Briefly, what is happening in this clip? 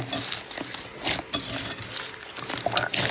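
Hands squeezing and kneading a thick grey slime under a crunchy white beaded crust, giving dense crackling, popping and squishing.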